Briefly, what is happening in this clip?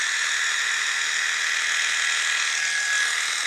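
Electric pet hair clipper running with a steady buzz as it shaves a cat's fur.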